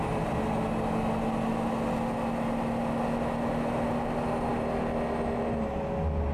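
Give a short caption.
Turbocharged VW VR6 engine heard from inside the cabin: running steadily.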